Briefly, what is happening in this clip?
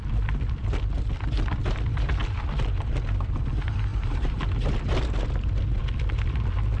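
Wind buffeting the microphone with a steady heavy rumble, over dense irregular clatter and crunching as a mountain bike descends a rough trail path.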